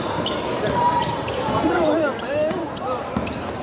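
Live basketball game sound in a gym: a ball bouncing on the hardwood floor, sneakers squeaking in short bursts of rising and falling chirps, and voices of players and the crowd.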